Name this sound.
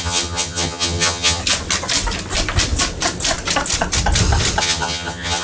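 dog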